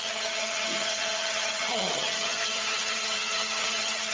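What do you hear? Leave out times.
Electric grinder running steadily as it is used to cut hair, a constant motor whine with several fixed pitches.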